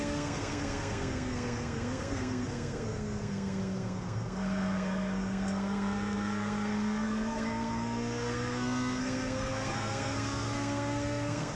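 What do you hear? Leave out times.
Mazda MX-5's four-cylinder race engine revving hard, heard from inside the stripped-out, roll-caged cabin.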